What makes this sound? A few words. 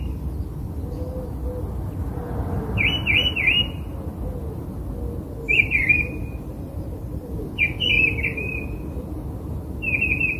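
bird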